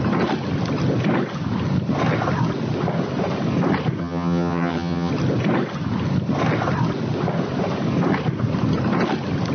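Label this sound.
water waves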